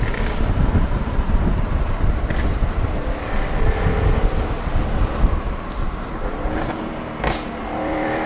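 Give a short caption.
Jaguar F-Type Project 7's supercharged V8 heard from the cockpit on the move, with steady engine and road rumble.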